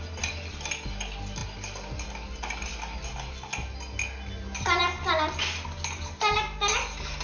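A metal spoon stirring and clinking quickly against a ceramic mug, beating instant coffee, sugar and hot water together for whipped dalgona coffee.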